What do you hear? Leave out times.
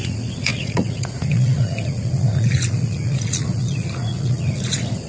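A spinning rod is cast.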